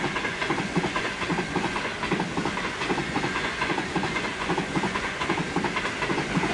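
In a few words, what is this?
passenger train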